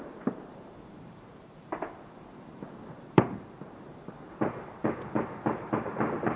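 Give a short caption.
Gunfire: scattered single shots and rapid bursts of automatic fire.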